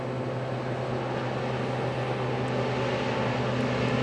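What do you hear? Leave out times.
Ranger bass boat's Mercury 250 outboard running at high speed on a pass-by: a steady engine note that grows louder as the boat approaches.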